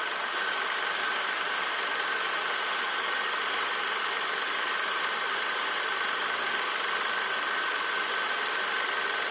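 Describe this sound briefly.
Steady machine-like running noise with hiss and a constant high whine, unchanging throughout, with no sounds of the game.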